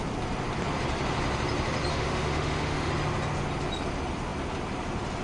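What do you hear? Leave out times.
Caterpillar 3406 inline-six diesel in a 1994 Ford L9000 truck, running steadily as the truck drives down the road.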